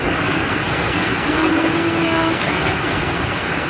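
Floodwater and mud rushing down a narrow street in a steady, loud rush of water. A faint held tone sounds for about a second near the middle.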